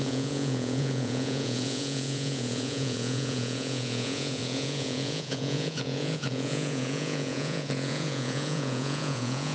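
Turbocharged six-cylinder diesel of a Case 2094 pulling tractor running flat out while dragging a weight-transfer sled: a loud, steady engine drone. About halfway through, its pitch starts to waver up and down about twice a second.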